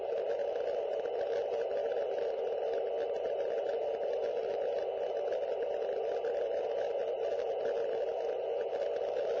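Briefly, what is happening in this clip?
Steady static hiss from an amateur radio transceiver's speaker with the squelch open and no station coming through: receiver noise while tuned and waiting for the ISS signal.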